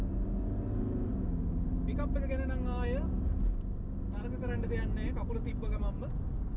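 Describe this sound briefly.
Mitsubishi Pajero's engine heard from inside the cabin.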